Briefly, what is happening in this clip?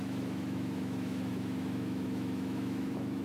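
Tow boat's engine running steadily under way.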